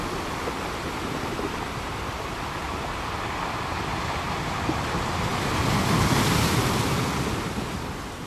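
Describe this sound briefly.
Small waves washing onto a sandy beach, with wind on the microphone.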